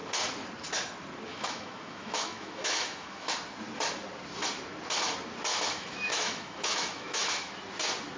CERN, Geneva, Switzerland - Spark chamber in the CERN exposition
Spark chamber is a device for detection and real-time visualization of charged particles produced when cosmic rays hit the Earth atmosphere. What you hear is a stream of sparks appearing on arrays of electrodes inside the chamber each time a charged particle flies through the chamber.
France métropolitaine, European Union